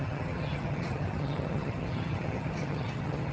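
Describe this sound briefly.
Outdoor ambience.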